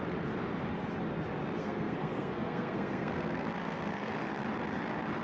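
A pack of racing quad ATV engines running together, a loud, steady, dense drone.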